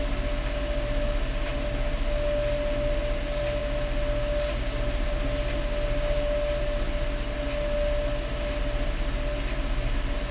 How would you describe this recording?
Equipment: Marantz PMD661 and a stereo pair of DPA 4060s.